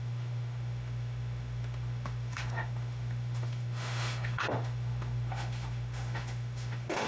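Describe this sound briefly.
Light knocks and clinks from handling a metal candle lid and a long-neck lighter.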